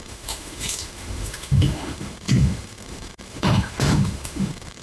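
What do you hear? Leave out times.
Plastic K'nex pieces clicking as they are handled and snapped together: faint, sharp, irregular clicks.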